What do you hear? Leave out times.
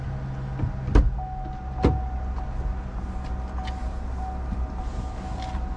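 Car sounds.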